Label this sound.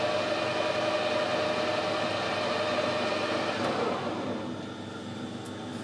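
lathe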